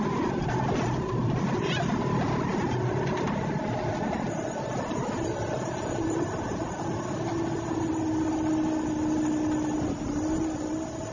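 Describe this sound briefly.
Engine of a canvas-topped off-road vehicle droning steadily as it drives along a rough dirt track.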